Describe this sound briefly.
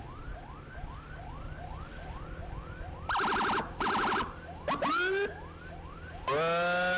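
Emergency sirens clearing a lane for an ambulance: a motorcycle escort siren sounding in short loud horn-like blasts and rising whoops.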